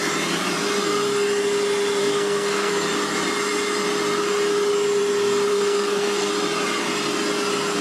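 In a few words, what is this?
vacuum cleaner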